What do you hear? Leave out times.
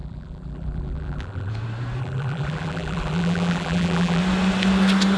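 Speed Daddy electric radiator cooling fan switched on and spinning up.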